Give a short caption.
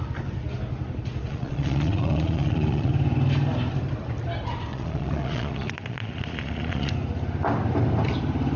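A motorcycle engine running close by.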